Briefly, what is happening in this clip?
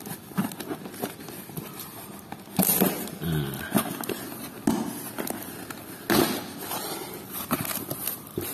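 A cardboard shipping box being opened and unpacked by hand.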